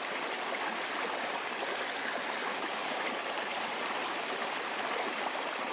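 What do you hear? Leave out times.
A shallow stream running steadily over rocks, an even rushing of water throughout.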